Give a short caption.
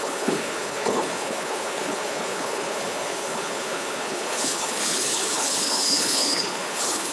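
Steady din of large factory machines running.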